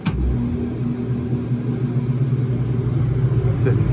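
A sharp click, then the blower fan of a Stulz commercial air-conditioning unit starts up just after it with a loud, steady low hum as the unit powers back on. The fan is running but airflow is not yet proven, and the compressor has not yet started.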